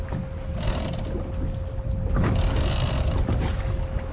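Wind buffeting the microphone over the low rumble of a boat at sea, with a thin steady hum and two spells of hiss, about a second in and again in the middle.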